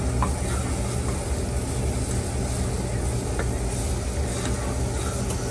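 Minced garlic sizzling in a frying pan as a wooden spatula stirs it, with a few faint taps and scrapes of the spatula. A steady low hum runs underneath.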